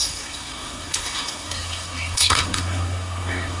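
Sharp metallic clicks of a Bersa Thunder .22 LR pistol being handled to clear a malfunction, one at the start and one about a second in. Past the halfway point a steady low hum sets in.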